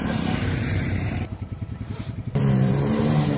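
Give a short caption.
Motorcycle engine revving on loose dirt, its pitch climbing and falling again and again as the bike is spun and slid.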